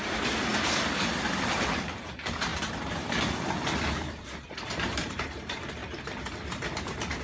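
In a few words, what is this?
garage door opener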